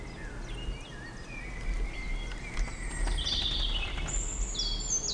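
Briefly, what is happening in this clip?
Several songbirds singing, with overlapping phrases, trills and short glides throughout, over a constant low rumble.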